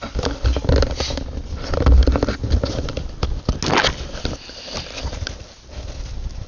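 Irregular knocks and rustling close to the microphone, the loudest a sharp knock about three and a half seconds in.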